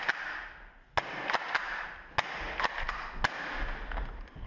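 Airsoft gunfire: about eight sharp cracks at irregular spacing, each with a short echo off the bare walls, dying away near the end.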